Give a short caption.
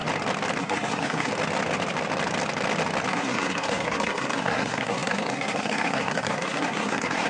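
Supercharged nitro-burning top fuel drag racing engines running steadily at idle.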